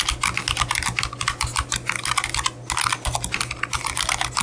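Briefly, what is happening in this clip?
Typing on a Keychron K3 low-profile keyboard fitted with Keychron low-profile optical black linear switches and dampened with tape and foam: a dense, fast stream of key clacks with a few short pauses.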